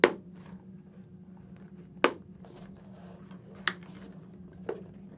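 Press snaps of a motorcycle helmet's cheek pad clicking shut one at a time: three sharp clicks a second or two apart, and a softer fourth near the end.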